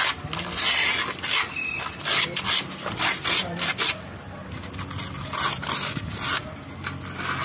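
Fine wet sandpaper rubbing inside the bore of an Isuzu Elf drum-brake wheel cylinder in quick, uneven strokes: the bore being smoothed for new wheel cups.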